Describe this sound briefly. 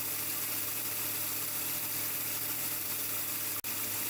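Steady low hum and hiss that does not change.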